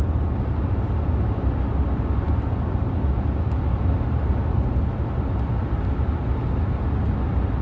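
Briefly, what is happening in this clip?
Steady low rumble of a car on the move, heard from inside the cabin.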